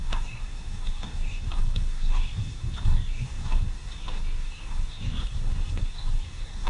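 Footsteps knocking on the wooden planks of a footbridge, irregular and uneven, over a steady low rumble. Birds call throughout in short, high, repeated whistled notes.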